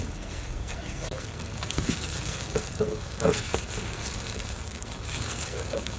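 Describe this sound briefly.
Thin plastic glove crinkling and rustling while a kitchen knife cuts into the skins of Burmese grape fruits.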